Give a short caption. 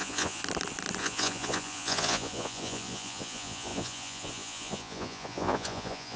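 A bicycle riding along a paved path, heard from the handlebars: steady wind and tyre hiss with frequent rattling clicks.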